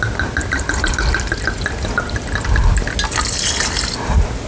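Port wine glugging out of a glass bottle into a measuring cup: a quick, even run of gurgles that fades out about two seconds in. Later comes faint pouring as the cup is emptied into a pot of melted chocolate.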